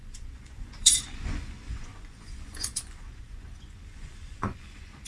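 Screwdriver and small metal parts of a wooden pepper mill clinking as the mill is taken apart: a few light metallic clinks, the sharpest a little under a second in, and a duller knock about four seconds in.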